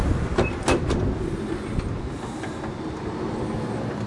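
Minivan sliding side door pulled open by its outside handle: a few sharp latch clicks within the first second, then a steady rumble as the door opens.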